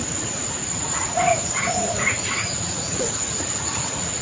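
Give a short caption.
Insects chirring in a steady, high-pitched drone.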